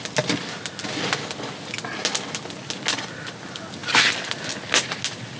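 Wooden tongs and sticks clicking and scraping against wood and embers in an open fire, scattered light knocks with two sharper clacks about four and a half seconds in and just before the end.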